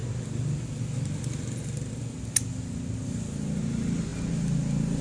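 Steady low rumble of a vehicle engine in the background, with one sharp metallic click about two and a half seconds in as a 12 mm socket is pressed down on a motorcycle cylinder head's valve spring to seat the valve cotters.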